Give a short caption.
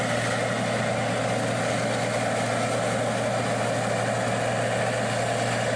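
Gleaner R60 combine's diesel engine running steadily, a constant low hum with no change in speed.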